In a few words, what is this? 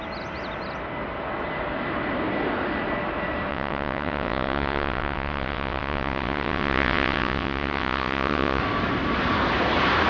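jet engine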